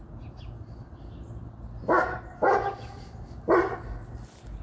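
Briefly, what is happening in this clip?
Large mastiff-type dog barking.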